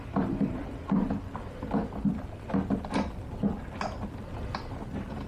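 Light, uneven metallic clicking, about two clicks a second, from a socket wrench on a 5/8 spark plug socket as the spark plug of a Honda EU2200i generator is worked loose.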